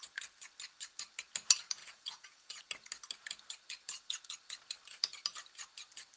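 Metal spoon beating an egg mixture in a ceramic mug, clinking against the mug's wall in a quick, even run of light ticks, several a second, with one sharper knock about one and a half seconds in.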